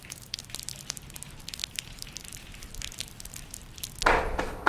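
Irregular faint crackling and clicking, with a louder, denser noise starting near the end.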